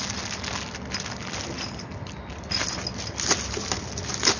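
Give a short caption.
Plastic packing wrap crinkling and rustling as it is handled and pulled from a cardboard box, in irregular crackly bursts.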